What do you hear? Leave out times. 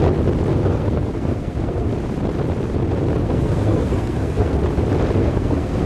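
Wind buffeting the camera microphone as a steady low rumble, over small waves washing gently onto a sandy shore.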